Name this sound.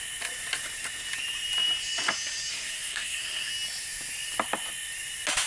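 machete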